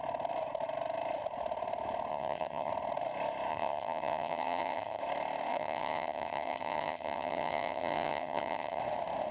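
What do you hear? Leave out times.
Yamaha YZ450F four-stroke single-cylinder dirt bike engine running steadily under way, mixed with wind rush on the bike-mounted camera.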